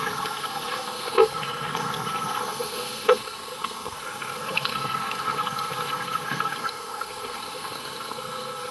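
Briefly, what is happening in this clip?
Underwater hiss and bubbling from divers' scuba regulators, broken by scattered sharp clicks.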